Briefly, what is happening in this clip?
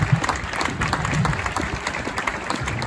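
Crowd applauding: many people clapping together in a dense, irregular patter.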